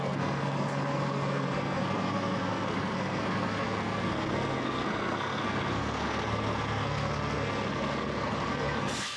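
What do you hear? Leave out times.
Heavy diesel semi-truck engine idling steadily, with a steady whine above the engine note.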